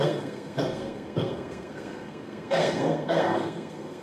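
A man coughing in a short fit of about five coughs, the last two, near the end, the loudest.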